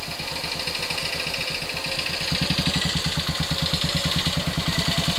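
Motorcycle engine running at low road speed with an even, rapid pulsing beat, growing louder about two and a half seconds in.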